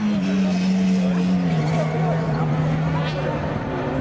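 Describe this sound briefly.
Autocross race car engines on a dirt track, revving up and down repeatedly as the cars accelerate and lift through the corners.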